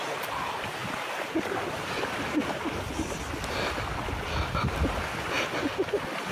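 Small waves washing on a sandy beach, with wind buffeting the microphone; the low wind rumble is heavier for a few seconds in the middle.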